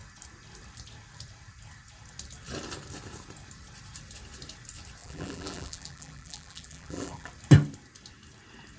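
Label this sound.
faucet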